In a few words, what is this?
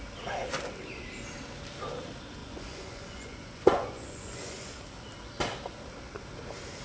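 kettlebell exercise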